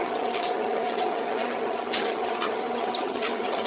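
Thick cheese sauce squeezed from a foil pouch onto macaroni in a plastic bowl, then stirred with a spoon: soft squishes and small scattered clicks, over a faint steady hum.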